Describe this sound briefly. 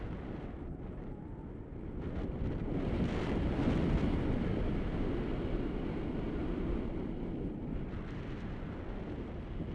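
Wind buffeting an action camera's microphone in flight under a tandem paraglider.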